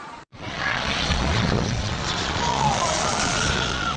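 Crowd chatter that cuts off abruptly about half a second in, followed by loud, steady jet engine noise from a small twin-engined business jet on the runway.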